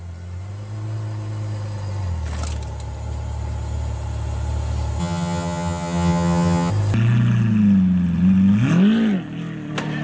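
Ferrari F12's V12 idling steadily, then, about six and a half seconds in, a Lamborghini Aventador's V12 revved in two short throttle blips that rise and fall.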